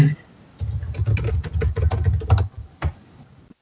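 Typing on a computer keyboard, a quick run of key clicks lasting about two seconds, picked up by a video-call microphone, then one more click before the audio cuts to dead silence. A laugh trails off just before the typing starts.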